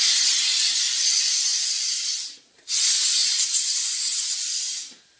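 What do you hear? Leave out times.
SodaStream home carbonator forcing CO2 gas into a bottle of red wine, hissing loudly in separate bursts each time the button is pressed.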